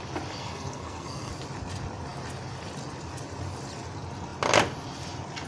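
Saffron cream sauce simmering steadily in a stainless saucepan while it is stirred with a wooden spoon, with one short, louder noise about four and a half seconds in.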